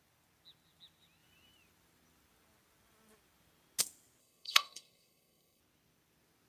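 A .22 LR rifle firing a single shot about halfway in, a short sharp crack, followed under a second later by a second sharp crack with a brief falling ring.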